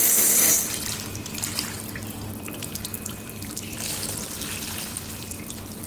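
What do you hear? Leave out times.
Waterjet cutter engraving a marble slab.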